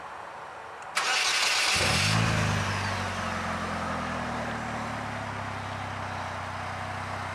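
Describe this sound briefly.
2015 Polaris Slingshot SL's 2.4-litre four-cylinder engine starting.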